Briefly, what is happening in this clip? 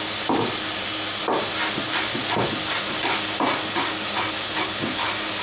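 Knife chopping herbs on a wooden cutting board.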